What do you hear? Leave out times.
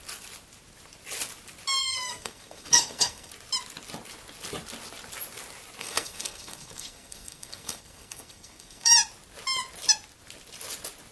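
A squeaky dog toy squeaking in about a dozen short squeals as two Yorkshire terriers bite at it, with wrapping paper crinkling between the squeaks.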